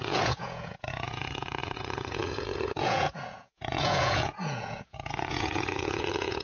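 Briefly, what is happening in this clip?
Jaguar calling: a long string of short, rough roars and grunts, broken again and again by sudden short silences where the recording has been cut together.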